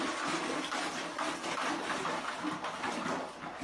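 A husky pawing and nosing inside a red plastic bucket on a tile floor: irregular knocks and scrapes of plastic.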